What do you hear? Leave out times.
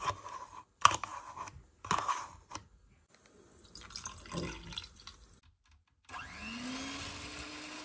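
Electric hand mixer switching on and beating a batter of egg yolks and yogurt in a glass bowl.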